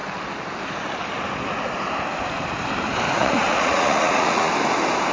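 Surf washing onto the beach, a steady rush that swells louder about halfway through as a wave comes in, with some wind on the microphone.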